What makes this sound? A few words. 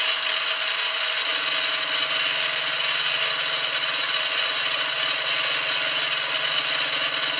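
milling machine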